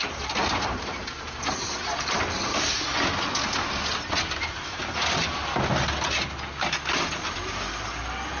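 Automated side-loader arm of a Peterbilt 320 garbage truck with an Amrep HX-450 body dumping a residential trash cart: a run of knocks and bangs as the cart is shaken over the hopper and trash drops in, over the steady running of the truck's natural-gas engine. The engine grows louder near the end as the arm returns the cart to the curb.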